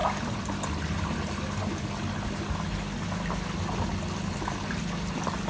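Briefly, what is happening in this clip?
Water pouring and trickling steadily over a constant low hum, with a few soft clicks from fingers working rice and fried fish on a china plate.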